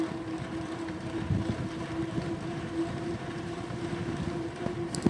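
An Aostirmotor S17 e-bike's electric motor whining at one steady pitch while riding, under a haze of wind and road noise. A couple of sharp clicks come near the end.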